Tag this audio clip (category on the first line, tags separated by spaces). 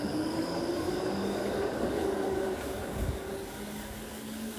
Sound effects > Vehicles
city tram field-recording traffic Tampere